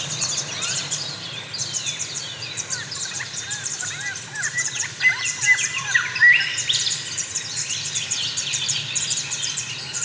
Wollombi NSW, Australia - Wollombi Morning Birds
16 November, 05:30